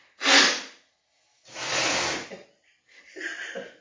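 A man blowing his nose hard into a paper tissue twice: a short blast, then a longer one.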